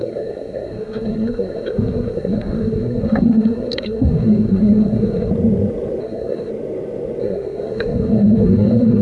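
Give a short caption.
Muffled sound picked up by an underwater camera in its housing on a fishing rig: a steady low hum with a deeper rumble that comes and goes.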